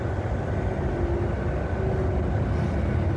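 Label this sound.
highway traffic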